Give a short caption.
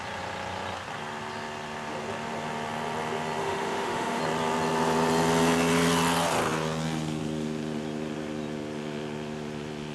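A motor vehicle driving past.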